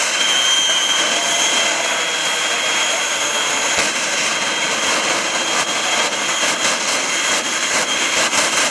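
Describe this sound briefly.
The Shockwave Jet Truck's three Pratt & Whitney J34 jet engines running at high power with a loud, steady jet roar while flames shoot from its exhaust stacks.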